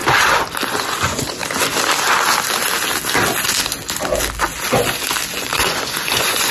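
Clear plastic wrapping crinkling as it is handled, a continuous scratchy rustle with many small crackles and a sharper crackle about five and a half seconds in.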